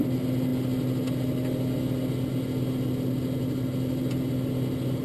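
Truck engine running at a steady idle under a Pipehunter jetter's control panel. Its hum steps up slightly about a third of half a second in, as a switch on the panel is pressed, then holds level: the throttle switch is not raising engine speed, a sign of the faulty cruise-control throttle circuit.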